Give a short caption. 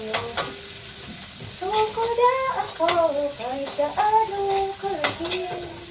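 Ground pork sizzling as it fries in oil in a pan, with a metal spatula clicking and scraping against the pan as it is stirred.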